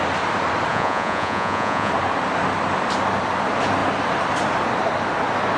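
Steady road traffic noise, with a low engine hum running underneath.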